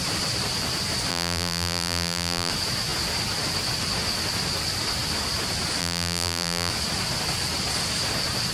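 Insects droning steadily at one constant high pitch, over an even outdoor hiss.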